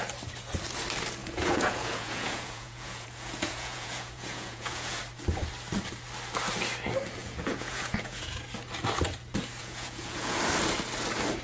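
Cardboard packaging being handled: flaps rustling and scraping, and a box sliding and knocking as an inner box is taken out of its outer carton and set down.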